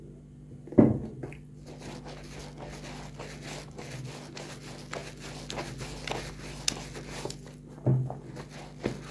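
Soap being lathered with a sponge in a basin of foamy water: wet squishing and a fine crackle of foam. There is a sharper wet slap about a second in and a few more squelches near the end.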